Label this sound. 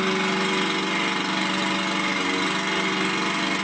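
lawnmower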